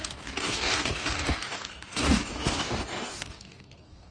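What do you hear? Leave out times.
Hands rummaging through a recycling bin.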